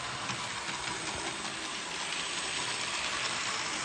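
Hornby 00 gauge model train, Toby the Tram Engine pulling two coaches, running along the track: a steady whirring hiss of its small electric motor and wheels on the rails, getting louder about halfway through as it comes close.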